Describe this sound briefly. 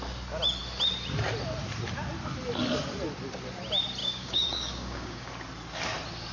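Background murmur of people talking.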